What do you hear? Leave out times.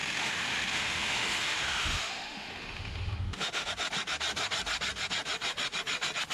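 Corded jigsaw cutting a thin plywood board.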